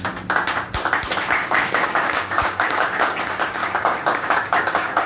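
Applause: many people clapping their hands, a dense patter of claps that fills out about a second in.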